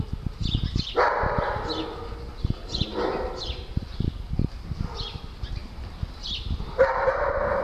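Small dogs barking and yipping in play: three longer barks about one and a half, three and seven seconds in, between quick high yips, with low thumps throughout.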